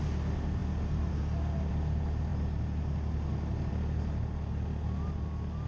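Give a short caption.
Side-by-side UTV's engine running steadily as it drives along a paved road: a loud, even low drone.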